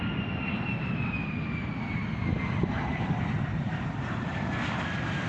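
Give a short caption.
F-35A Lightning II fighter jets' engines running as they fly in and come down to land: a steady jet roar with a high whine that slides slowly down in pitch.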